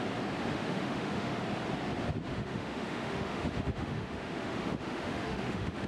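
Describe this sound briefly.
Steady rushing of big-water river rapids around a standing wave, with wind buffeting the microphone.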